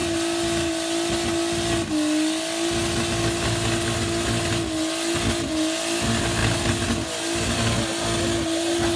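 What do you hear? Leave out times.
Car engine held at high, near-constant revs during a burnout, dipping briefly in pitch a few times, over the noise of the rear tyres spinning on the pavement.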